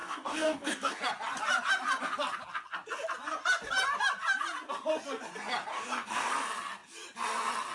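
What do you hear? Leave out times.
A man laughing hard in quick, pulsing bursts.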